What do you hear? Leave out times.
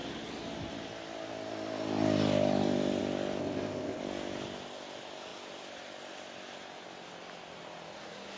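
Road traffic passing close by.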